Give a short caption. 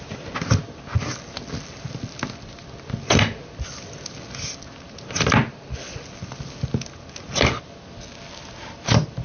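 Soft cloud cream slime being poked and pressed by fingers.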